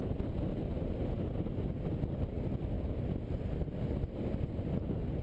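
Steady low wind rumble on a GoPro's microphone riding on a moving motorcycle, mixed with the motorbike's running and road noise.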